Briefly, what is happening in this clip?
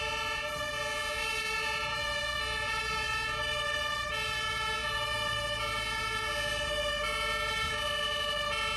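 German two-tone fire brigade sirens (Martinshorn) on a column of fire vehicles driving past, each switching back and forth between a high and a low note.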